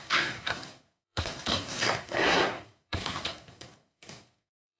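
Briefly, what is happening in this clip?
Typing on a computer keyboard: runs of quick key clicks, broken by short pauses.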